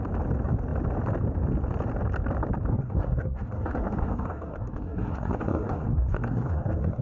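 Mountain bike running down a dirt bike-park trail: steady wind noise on the microphone, with tyres rolling over the ground and many small knocks and rattles from the bike over bumps.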